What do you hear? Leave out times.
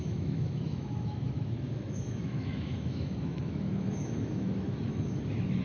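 Steady low background rumble.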